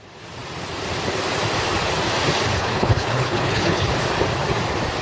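Storm waves on Lake Superior crashing on a rocky shore and breakwater, a steady rush of surf, with gale-force wind buffeting the microphone as a low rumble. The sound fades in over the first second or so.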